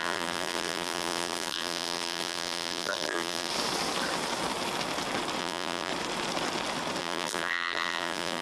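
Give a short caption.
Ramyun broth boiling in a wide pan with a steady sizzle, while a carbonated drink is poured from a can over ice in a glass mug and fizzes.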